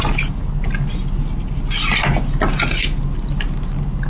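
Paper pages of a hardcover picture book being turned and handled: a crisp page flip right at the start, then a few softer rustles about two and three seconds in.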